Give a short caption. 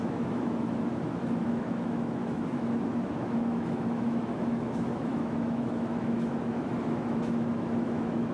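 700 Series Rail Star Shinkansen standing at the platform, its onboard equipment giving a steady hum with one low held tone.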